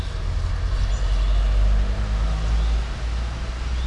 all the mornings of the ... - jul 7 2013 sunday 08:53
Maribor, Slovenia, 7 July 2013